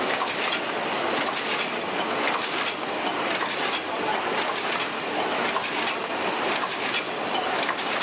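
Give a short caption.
ZSBJ-100 high-speed paper cup forming machine running at full speed: a steady, rapid mechanical clatter of many small clicks as its rotary mandrel turret forms cups without pause.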